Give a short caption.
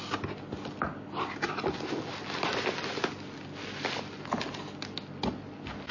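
Hands opening and handling a cardboard shipping box and its packing.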